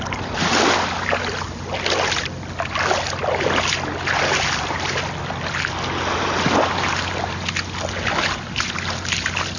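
Shallow water sloshing and lapping over shell-strewn sand at the water's edge, in irregular splashy washes about once a second.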